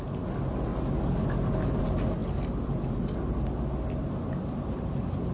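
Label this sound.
harbour ambience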